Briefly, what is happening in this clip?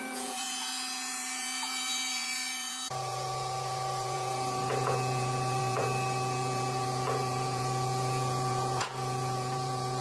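Steady hum of a woodworking machine running.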